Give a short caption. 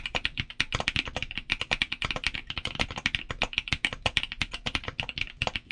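Fast, continuous typing on an MKC75 gasket-mounted mechanical keyboard filled with foam, fitted with Kailh Cream linear switches and doubleshot ABS keycaps: a dense, unbroken stream of keystrokes.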